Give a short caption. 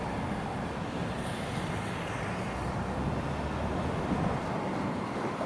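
LNER J27 0-6-0 steam locomotive drawing a train of coaches slowly into a station, growing louder as it approaches.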